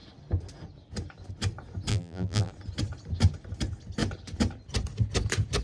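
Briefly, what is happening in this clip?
Vegetables being cut by hand on wood: a kitchen knife chopping on a wooden board and a wooden vegetable slicer scraping.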